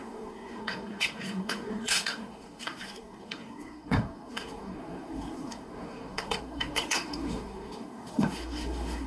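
Plastic pen holder parts clicking and knocking as they are handled, pried with tweezers and pulled apart: a scattering of short, sharp clicks, the loudest about one and a half seconds in, with a few more near the middle and towards the end.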